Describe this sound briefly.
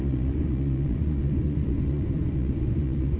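Steady low rumble of cabin noise inside a Boeing 737-700 in flight, heard from a window seat over the wing: its CFM56 engines and the airflow over the wing with the flaps extended for the approach.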